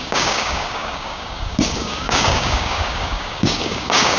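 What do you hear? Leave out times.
Shogun 25-shot glittering crossette cake firing.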